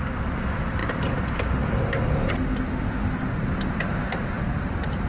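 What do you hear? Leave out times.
Scattered metallic clicks and clinks of a wrench working the brake line fittings on a brake master cylinder, over a steady low background rumble.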